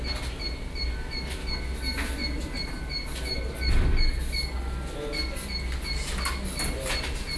Guangming Rd., Beitou - In the bank
In the bank, Binaural recording, Zoom H6+ Soundman OKM II
Taipei City, Taiwan